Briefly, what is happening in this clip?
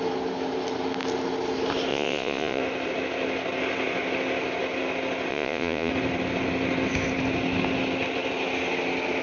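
A steady mechanical hum.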